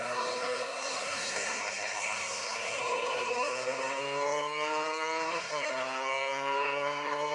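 Motorcycle engine accelerating hard, its pitch climbing steadily, with a brief drop about five and a half seconds in as it shifts up a gear before it climbs again.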